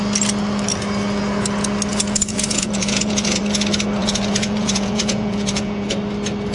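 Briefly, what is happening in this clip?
Tow truck's diesel engine idling at a steady pitch.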